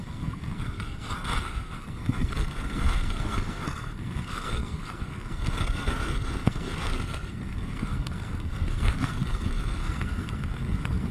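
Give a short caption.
Skis hissing and scraping over groomed snow during a run.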